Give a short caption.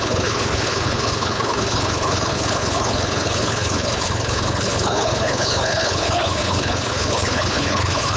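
Diesel tractor engines of a New Holland 5620 and a Sonalika 750 running steadily.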